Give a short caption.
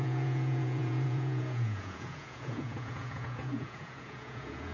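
A boat's outboard motor running at a steady speed.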